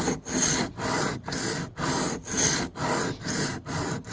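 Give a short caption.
M4 steel blade of a Spyderco PM2 Tanto stroked back and forth on a wet diamond sharpening plate.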